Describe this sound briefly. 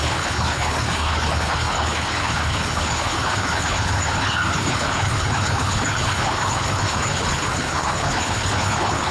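Outdoor ambience: a steady hiss under a high, continuous trill, with a few brief bird chirps.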